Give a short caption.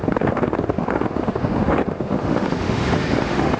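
Heavy wind buffeting the microphone over the engine of a Chevrolet Silverado pickup running as it crawls over a dirt rut.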